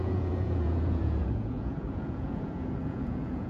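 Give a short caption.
Peterbilt 320 compressed-natural-gas automated side-loader garbage truck running, its engine rising and falling in pitch as the hydraulic arm works, with air-brake hiss and several sharp clunks as the arm grabs, lifts and dumps a plastic recycling cart.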